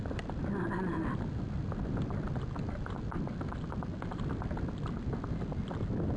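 A gaited horse's hooves striking a sandy dirt track in a quick, even rapid rhythm at a smooth four-beat gait, with a brief louder sound about a second in.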